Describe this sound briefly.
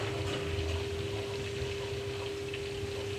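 Tomato and yogurt masala sizzling in an aluminium pot as a spatula stirs it.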